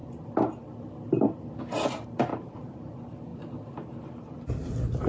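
A few sharp knocks and clinks as the glass measuring cup and spatula meet a stainless steel mixing bowl. Then, near the end, a whisk starts stirring thick whole wheat pancake batter in the bowl in a quick run of scraping strokes.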